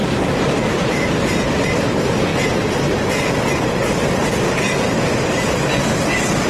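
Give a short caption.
Mixed freight train of gondolas, tank cars, flatcars and covered hoppers rolling past, a steady rumble and rattle of the cars with the wheels clicking over rail joints.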